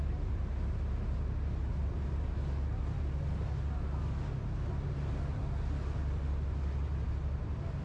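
Maid of the Mist tour boat under way: a steady low rumble, with rushing, churning river water and wind buffeting the microphone.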